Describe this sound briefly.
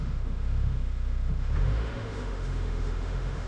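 Car driving, heard through an action camera mounted on the car.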